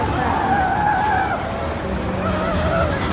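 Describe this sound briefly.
Steel roller coaster train running on its track: a low rumble with a wavering, drawn-out squeal from the wheels.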